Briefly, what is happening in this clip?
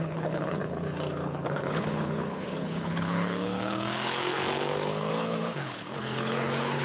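Chevrolet Monza IMSA racer's 5.7-litre Chevrolet V8 at full race volume.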